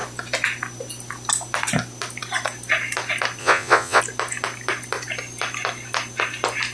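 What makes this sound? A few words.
monkey grooming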